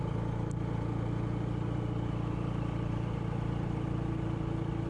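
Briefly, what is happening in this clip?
Trailmaster Hurricane 200X mini bike's single-cylinder engine running steadily under way.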